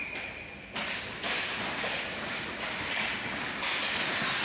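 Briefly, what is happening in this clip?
Ice hockey play on a rink: skate blades on ice, sticks and puck clacking, and repeated thuds against the boards and glass, with voices around the rink.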